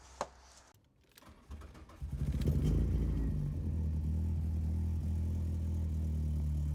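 A car engine starting about one and a half seconds in, swelling to a brief rev and then settling into a steady idle.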